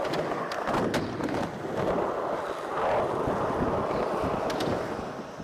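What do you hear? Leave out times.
Skateboard wheels rolling on concrete, with sharp clacks of the board against the ground from popped tricks and landings scattered throughout.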